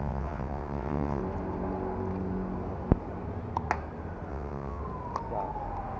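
American Staffordshire terrier chewing a stick close to the microphone, giving a few sharp cracks, the loudest about two and a half seconds in, over a steady low hum.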